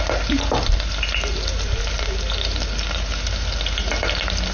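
Whole biryani spices (bay leaves, star anise, cinnamon sticks, cardamom) sizzling in hot oil and ghee in a stainless steel pressure cooker: a steady fizz with scattered small pops and crackles.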